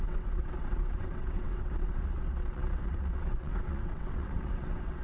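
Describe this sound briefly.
Steady wind rush and road noise of a moving vehicle on an action camera's microphone, with a constant low hum and no breaks.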